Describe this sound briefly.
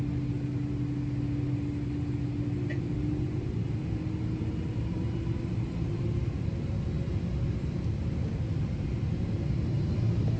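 Airliner engines running at takeoff power, heard from inside the cabin.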